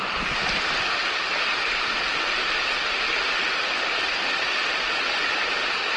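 Shallow, rocky river riffle rushing steadily over stones: an even, unbroken hiss of moving water.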